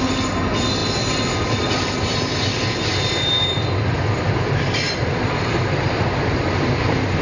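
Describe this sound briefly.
NR class diesel-electric locomotives passing at the head of a steel train.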